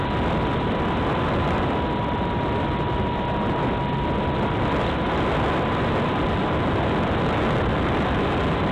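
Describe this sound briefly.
Loud wind rush and motor noise picked up by a small camera riding on a radio-controlled model plane in flight.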